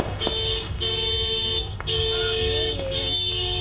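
A two-note car horn honking in a run of blasts, each about half a second to a second long with short breaks between them. Sharp firecracker pops come in near the end.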